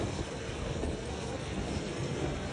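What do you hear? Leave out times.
Wind buffeting the microphone on a motorboat running at speed, over the rush of the churning wake and the boat's outboard motor.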